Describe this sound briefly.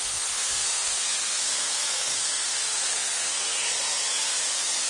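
Tall indoor waterfall pouring down a plant-covered artificial mountain: a steady, even rushing noise. Faint voices of people talk over it now and then.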